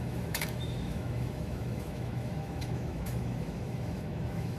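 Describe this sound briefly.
Steady low background hum with a few faint, sharp clicks from eating rice by hand off a metal plate.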